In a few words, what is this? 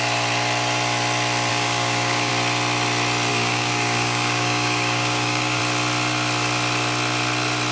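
sawmill engine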